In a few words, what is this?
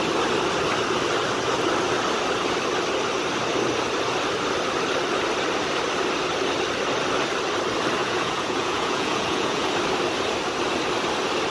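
weir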